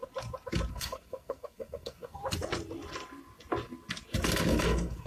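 A quail giving a rapid run of soft clucking calls while pecking at a locust on a concrete floor, with sharp pecking taps. A louder rustling bump comes near the end.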